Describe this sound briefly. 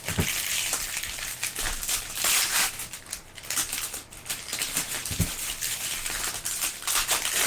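Topps Chrome trading-card pack wrappers crinkling and tearing as the packs are ripped open and handled by hand.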